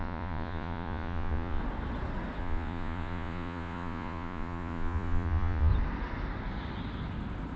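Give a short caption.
Airplane noise during a landing.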